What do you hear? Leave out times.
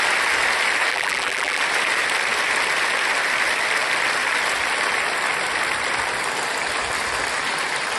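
Large arena audience applauding steadily, easing off slightly over time.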